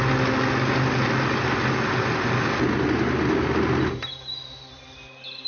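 Countertop jug blender running at full speed, pureeing chopped onions: a steady motor whir with churning. It cuts off abruptly about three and a half seconds in, leaving a much fainter background.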